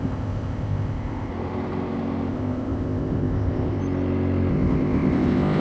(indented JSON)
{
  "title": "Jimowzod, Koto island - On the road",
  "date": "2014-10-29 17:36:00",
  "description": "On the coast, Traffic Sound, Sound of the waves\nZoom H2n MS +XY",
  "latitude": "22.03",
  "longitude": "121.55",
  "altitude": "14",
  "timezone": "Asia/Taipei"
}